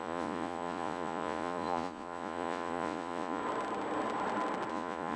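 Steady road and tyre noise of a car driving at highway speed, with one brief knock about one and a half seconds in.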